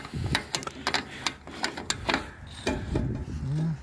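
Fuel-tank filler cap on an old Mack truck being twisted off by hand: a run of gritty clicks and scrapes as the rusted cap turns and comes free.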